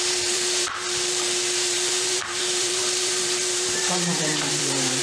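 A small kitchen knife cutting a vegetable into strips over a plastic cutting board, with two sharp clicks of the blade, over a steady loud hiss and low hum.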